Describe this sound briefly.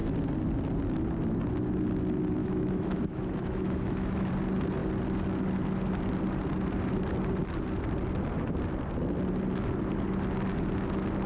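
Personal watercraft engine running steadily at speed over a constant rush of wind and water.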